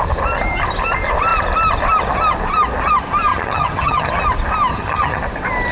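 A waterbird calling, a goose or gull: a long run of short rising-and-falling notes, about three a second, then one long held note near the end that falls away slightly.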